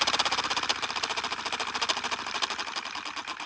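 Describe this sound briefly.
Single-cylinder paper model engine running on air fed through a tube: a fast, even stream of puffs and clicks over a rush of air.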